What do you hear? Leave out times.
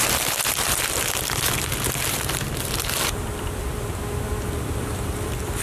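Dry fallen leaves rustling and crackling as a hand works through the leaf litter to pick a mushroom.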